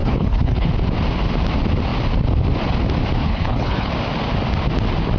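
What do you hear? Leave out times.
Water overflowing a large masonry dam and cascading down its spillway into the stone channel below: a loud, steady rush of white water. Wind buffets the microphone.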